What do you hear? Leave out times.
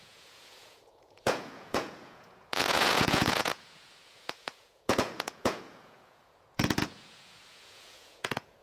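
World Class Fireworks 'Fast Food' 500-gram, 25-shot cake firing.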